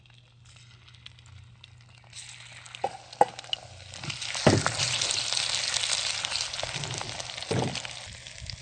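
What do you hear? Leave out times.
Marinated sliced beef frying in hot vegetable oil in a wok.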